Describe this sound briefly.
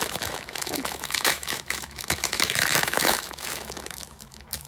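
Plastic mailer bag crinkling and crackling as hands pull at it and peel the tape off to open it.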